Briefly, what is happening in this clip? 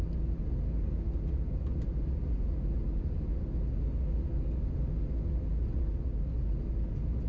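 Cabin rumble of an Airbus A320 taxiing: the engines at idle and the wheels rolling on the taxiway make a steady low drone with faint steady hums over it.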